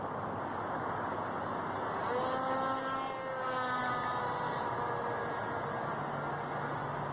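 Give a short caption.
Electric RC plane's BlueWonder brushless motor and GWS 8060 propeller whining in flight.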